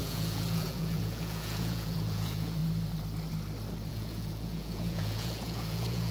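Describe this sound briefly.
Yamaha outboard motor on a Boston Whaler running steadily under way, with water rushing past the hull and wind on the microphone.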